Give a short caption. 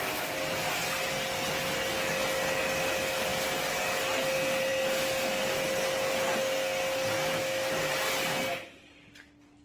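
Hiroma pressure washer running, its motor whining steadily under the hiss of the water jet spraying the car's bodywork.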